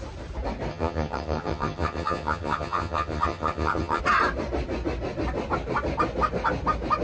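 Desi hen clucking over and over, about three to four short clucks a second, with a louder squawk near the middle and another near the end. She is calling because it is her egg-laying time.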